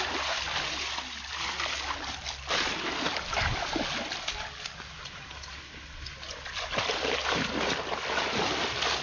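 River water splashing and sloshing, with scattered small knocks and handling noises over a steady low rumble.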